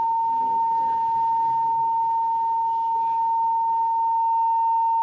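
Loud, steady single high note from a loudspeaker driven by a function generator and power amplifier, held at a glass beaker's natural frequency to set the beaker resonating. The pitch does not waver.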